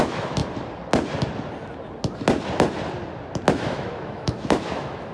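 Aerial fireworks bursting: a string of sharp bangs, about a dozen at irregular intervals, each trailing off in an echo.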